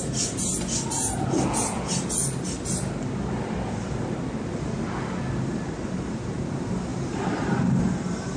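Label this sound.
blood pressure cuff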